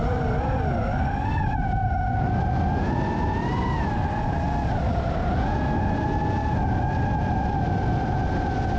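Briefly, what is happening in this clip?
FPV racing quadcopter's motors whining, the pitch steady for long stretches.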